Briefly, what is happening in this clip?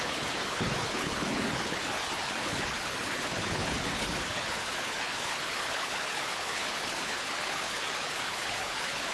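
Heavy rain falling steadily on leaves and foliage, an even hiss.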